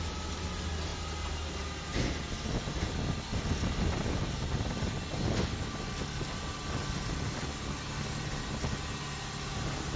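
Motorboat under way at speed: the engine runs with a steady low drone while water rushes along the hull, with a couple of knocks as the hull meets waves.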